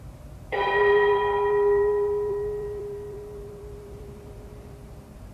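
A bell struck once, ringing out with several tones and fading away over about four seconds, the low tone lasting longest.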